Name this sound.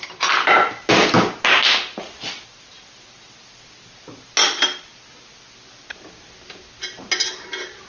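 metal tools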